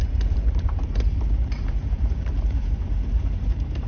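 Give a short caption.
Steady low rumble of a car's engine and tyres heard from inside the cabin while driving.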